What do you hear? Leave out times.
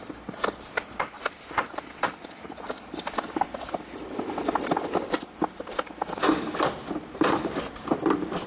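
Irregular sharp metal clicks and clinks of a ratchet, socket and extension turning out a 10 mm bolt on the intake manifold.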